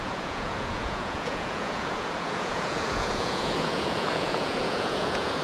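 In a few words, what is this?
stream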